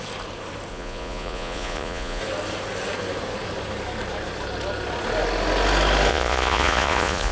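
A car driving past at close range on a wet road: engine running and tyres hissing on the wet asphalt, growing louder as it approaches and loudest about five and a half to seven seconds in, as it goes by, then falling away.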